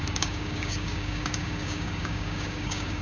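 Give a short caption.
Light clicks and taps of hard plastic model-kit parts being handled, as an Airfix Hellcat wing spar is pressed into its groove in the wing.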